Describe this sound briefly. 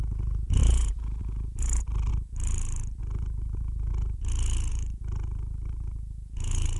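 A sleeping domestic cat purring continuously.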